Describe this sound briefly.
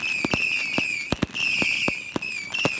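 Ground-fired firework batteries going off in a long barrage: a shrill, wavering whistling from whistle effects over rapid crackles and bangs.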